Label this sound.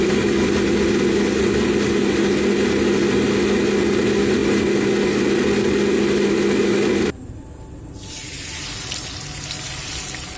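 blender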